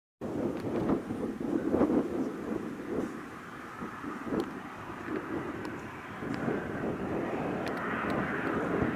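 Outdoor background noise: a low, uneven rumble that swells and eases, starting about half a second in, with a few faint clicks.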